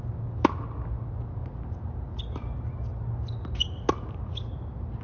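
Tennis ball struck hard with a racket on a serve, a sharp crack about half a second in, then a rally: two more sharp hits of ball on racket and court close together about three and a half seconds in, with a few short high squeaks between. A steady low hum runs underneath.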